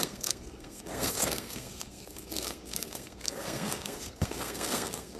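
Plastic file folders and papers rustling and crinkling as a hand rifles through a packed organizer bag, in irregular bursts.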